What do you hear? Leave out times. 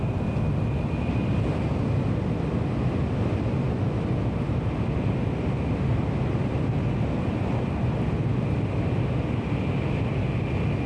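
Kyushu Shinkansen train heard from inside the passenger cabin, running at speed: a steady, unchanging low rumble with a hiss on top.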